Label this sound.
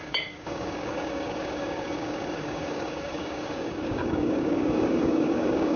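metal lathe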